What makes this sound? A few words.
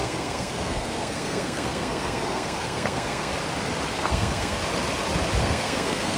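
creek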